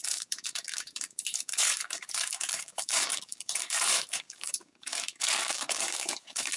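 The plastic wrapper of an O-Pee-Chee Platinum hockey card pack is torn open and crinkled in the hands, making a string of crackling bursts that stop near the end.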